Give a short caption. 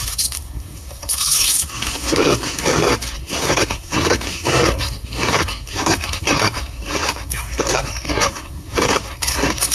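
Plastic fork raking and stabbing into a bag of Sonic nugget ice, the hard little pebbles scraping and clicking against each other and the plastic bag in a quick run of sharp scrapes.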